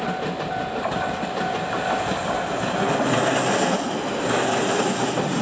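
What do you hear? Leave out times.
Japanese railway level-crossing alarm ringing continuously as a steady repeated ding.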